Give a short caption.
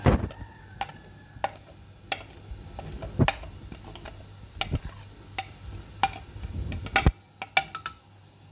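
Metal spoon scraping and tapping spices off a plate into a glass blender jar: a scattered run of sharp clinks and knocks of spoon, plate and glass, over a low steady hum.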